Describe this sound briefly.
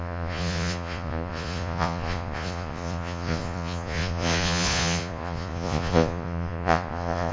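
Kitchen work sounds: a few knocks and scrapes over a steady low rumble.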